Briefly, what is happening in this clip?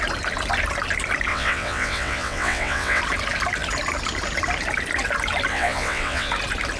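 Light rain falling on forest leaves: a steady patter of many small drops.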